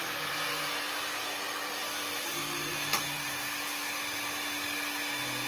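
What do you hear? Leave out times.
Small electric blower motor running steadily.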